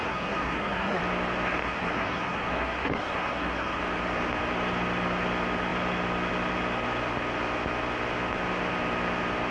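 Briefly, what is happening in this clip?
Steady hiss and hum of a space station cabin's ventilation fans and equipment.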